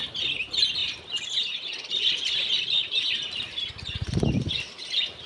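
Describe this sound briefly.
A flock of budgerigars chattering without pause in quick, high chirps, with wings fluttering in a wire-mesh carrier. A few dull thumps come through.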